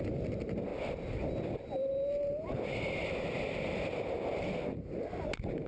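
Strong wind buffeting a skydiver's camera microphone, a dense rumbling roar. About one and a half seconds in, a short steady tone sounds for under a second, and a sharp click comes near the end.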